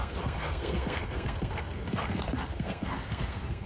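Hoofbeats of a palomino horse cantering on the sand footing of a riding arena: a run of soft, uneven thuds, several a second.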